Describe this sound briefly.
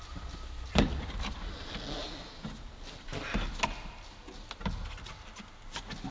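Scattered thuds of a climber moving on an overhanging indoor bouldering wall.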